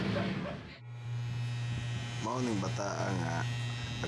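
A burst of rustling noise in the first second, then a red electric hair clipper running with a steady buzz as it trims the hair at the nape of the neck.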